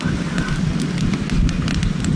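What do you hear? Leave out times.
Small wood campfire crackling faintly, with irregular sharp pops and snaps.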